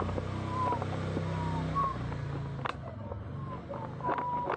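An engine running steadily, its pitch dropping and fading somewhat after about two and a half seconds, with scattered clicks and short high chirps on top.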